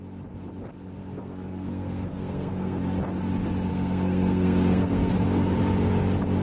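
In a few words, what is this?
engine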